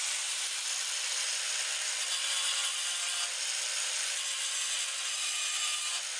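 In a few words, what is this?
angle grinder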